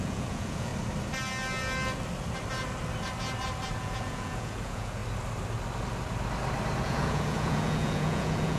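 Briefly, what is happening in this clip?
Mack DM600 truck's diesel engine running as the tractor unit pulls away and drives past.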